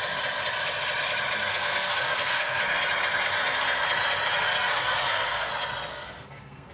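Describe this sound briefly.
Intermountain ES44AC model diesel locomotives running past close by.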